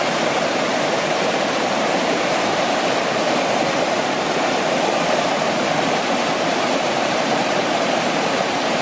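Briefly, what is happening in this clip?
A rocky creek rushing and splashing over boulders in a small whitewater cascade, a steady, unbroken rush of water.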